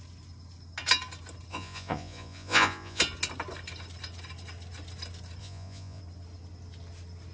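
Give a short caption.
Metal clinks and knocks as a brake caliper bracket is fitted over the rotor and its bolts are started by hand.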